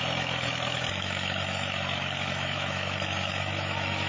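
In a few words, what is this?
tractor engine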